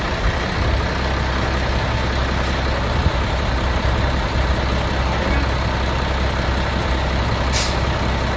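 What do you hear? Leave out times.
Heavy diesel engine of a wheel loader carrying a tyre handler, idling steadily with a deep low hum.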